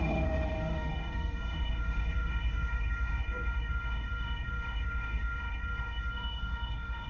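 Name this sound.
train horn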